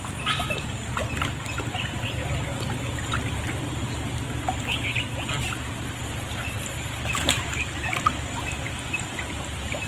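Shallow lake water trickling and lapping at the shore, with scattered short bird chirps over it. A single sharp click comes about seven and a half seconds in.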